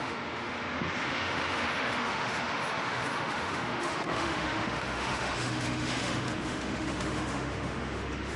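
Vehicle noise: a car running with steady road or traffic sound and a low hum, plus a sharp click about four and a half seconds in.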